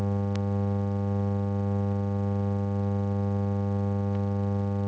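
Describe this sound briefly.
Steady electrical hum with a ladder of overtones, strongest in the low notes, and a couple of faint clicks: the empty soundtrack of a silent newsreel transfer, carrying only mains hum.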